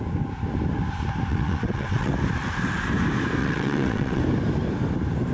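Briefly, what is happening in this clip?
Wind buffeting the microphone in a loud, fluttering rumble. Over it.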